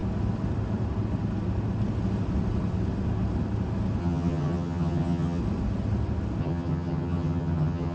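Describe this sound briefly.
Steady low engine and tyre noise of a car driving at road speed, heard inside its cabin.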